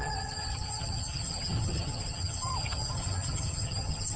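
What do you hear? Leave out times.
Forest ambience: a steady high insect drone with a few short, scattered chirping calls.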